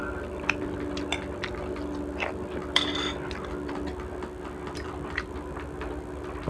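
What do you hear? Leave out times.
A metal spoon clinking and tapping against ceramic bowls and a plate while eating noodle soup.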